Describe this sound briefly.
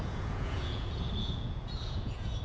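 Town street ambience: a steady low rumble with a high, thin call that comes and goes several times.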